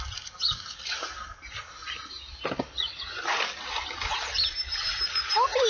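Brussels sprouts being snapped off the stalk by hand: a few sharp snaps among rustling leaves, with a low wind rumble on the microphone.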